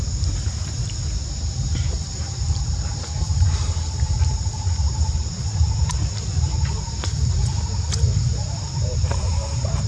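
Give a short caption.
Steady high-pitched insect drone, two unbroken high tones, over a constant low rumble.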